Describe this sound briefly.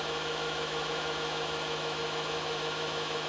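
Steady electrical hum with a faint hiss and no other sound: a silent 8mm print with no soundtrack.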